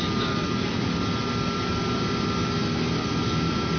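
Steady cabin noise of an Airbus A380 climbing after takeoff: an even low roar of the engines and airflow, with a faint steady high tone over it.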